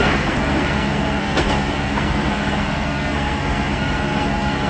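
Steady low background hum with one faint click about one and a half seconds in.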